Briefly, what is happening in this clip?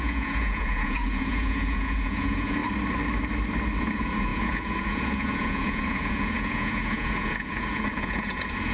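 Dune buggy engine running steadily as the buggy drives over sand, its engine speed rising and falling a little, with wind noise on the frame-mounted camera.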